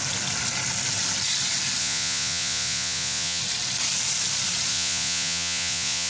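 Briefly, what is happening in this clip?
Fish frying in hot oil in a pan, a steady sizzle with a couple of brief louder swells.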